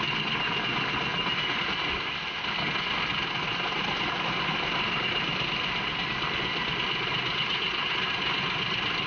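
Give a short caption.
JENZ HEM 593-R truck-mounted drum chipper running under load, chipping poplar trunks fed in by its crane.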